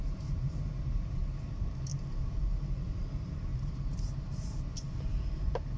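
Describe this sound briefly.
Steady low rumble of a car's engine and tyres, heard from inside the cabin while driving slowly.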